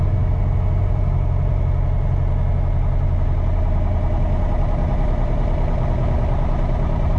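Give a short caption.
Light aircraft's piston engine running steadily at low power after landing, a constant low drone with no change in speed.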